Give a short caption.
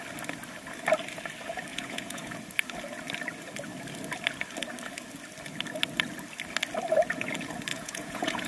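Water gurgling and sloshing around a swimmer snorkeling along a coral reef, with scattered short clicks.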